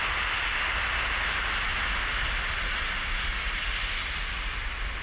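Jet engine noise from an Antonov An-124-100's four turbofans during the landing roll-out, a steady hiss that fades as the aircraft moves away.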